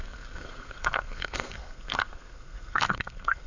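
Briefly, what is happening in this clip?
Sea water sloshing and slapping around a camera riding at the surface among small waves, over a steady low rumble.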